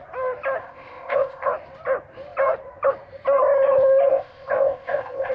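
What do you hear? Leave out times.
Beagles baying while running a scent trail.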